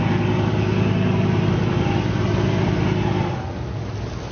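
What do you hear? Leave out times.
Ferry boat's engine running steadily with a deep hum, heard from on board as the boat moves off the pier.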